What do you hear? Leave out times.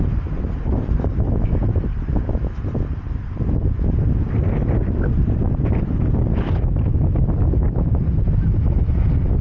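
Wind buffeting the microphone.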